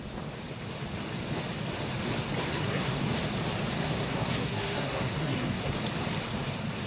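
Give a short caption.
Steady rush and churn of polder water pouring out from a drainage windmill's scoop wheel into the outlet channel, with wind buffeting the microphone.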